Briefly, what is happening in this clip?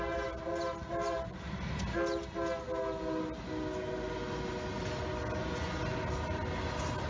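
A CSX GE diesel freight locomotive's air horn sounds several long blasts and a short one as it nears the grade crossing, in the standard crossing pattern.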